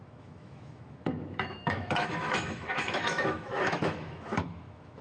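A firefighter's New York hook being stowed in a fire engine's gear compartment: metal clanking and rattling against its mounting bracket, starting with a sharp knock about a second in, then a brief metallic ring, and ending with another sharp knock.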